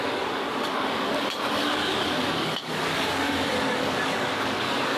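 Metal spatula scraping fried noodles out of a wok onto a plate, with two sharp metallic knocks, about a second and a half and nearly three seconds in, over a steady hiss.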